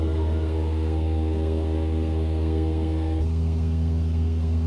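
Single-engine light aircraft's piston engine and propeller droning steadily in cruise, heard from inside the cabin; the tone shifts slightly about three and a half seconds in.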